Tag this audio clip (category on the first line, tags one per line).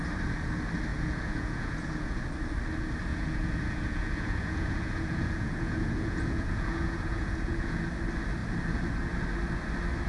Soundscapes > Nature
Dendrophone
nature
field-recording
raspberry-pi
natural-soundscape
weather-data
alice-holt-forest
phenological-recording
data-to-sound
artistic-intervention
modified-soundscape
sound-installation
soundscape